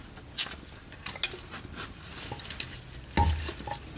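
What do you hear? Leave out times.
Hatchet chopping firewood into small pieces: irregular sharp knocks of the blade striking wood, several of them heavier with a dull thud, and lighter ticks and taps in between.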